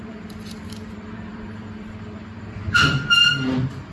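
Two short, loud high-pitched squeaks close together about three seconds in, over a steady low room hum.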